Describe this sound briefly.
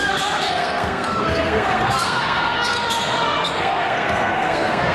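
A basketball being dribbled on a hardwood gym floor during live play, under a steady wash of crowd and player voices that echo in the large gym.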